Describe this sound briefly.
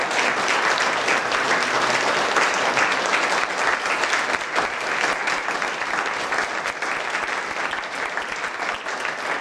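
Crowd applauding: dense, steady clapping that starts abruptly.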